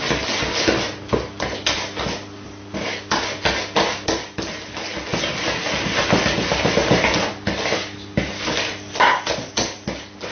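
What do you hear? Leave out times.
Spatula stirring egg into creamed butter and sugar by hand in a mixing bowl: a continuous wet scraping, broken by frequent knocks of the spatula against the bowl.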